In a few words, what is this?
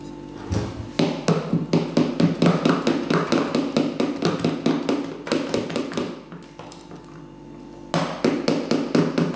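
batter mixing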